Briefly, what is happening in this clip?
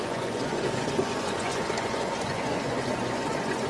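Steady running water with no breaks, faintly overlaid by a steady tone.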